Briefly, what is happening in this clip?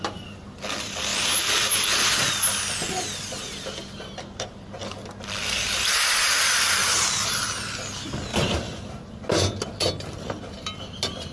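Electric hand drill running in three short bursts, drilling into a corrugated metal roof sheet; the first burst carries a rising whine as the motor spins up. Between the bursts come several sharp single clanks of metal on the roof.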